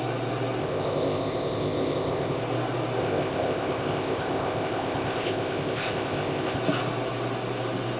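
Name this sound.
background hum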